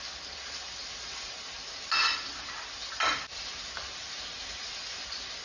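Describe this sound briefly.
Steady sizzle of a batch of cornstarch-coated chicken frying in a pan.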